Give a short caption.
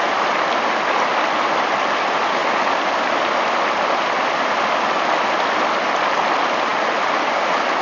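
River water rushing and splashing over rocks in shallow rapids.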